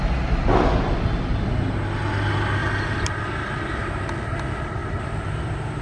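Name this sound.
jet engine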